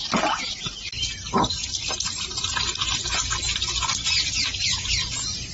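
White domestic ducks dabbling in a tub of rainwater, their bills snapping up floating termites with rapid, faint clicking and splashing.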